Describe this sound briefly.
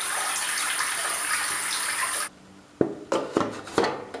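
Bathroom sink tap running steadily while hands splash water onto a face, with a thin high whine on top of the water.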